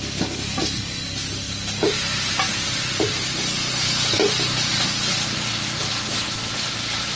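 French fries frying in hot oil, a steady sizzle, with a few light knocks of a utensil against the pan in the first half. The loudest knock comes about four seconds in.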